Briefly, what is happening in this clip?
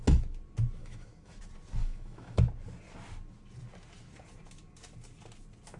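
Prizm baseball cards handled and sorted by hand on a table.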